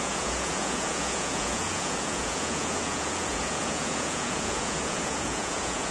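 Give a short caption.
Heavy downpour: a steady, dense rush of rain falling, with water pouring off the roof edges.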